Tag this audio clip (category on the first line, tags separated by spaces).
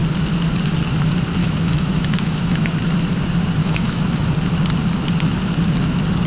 Soundscapes > Nature
weather-data nature sound-installation data-to-sound phenological-recording artistic-intervention raspberry-pi soundscape Dendrophone field-recording modified-soundscape alice-holt-forest natural-soundscape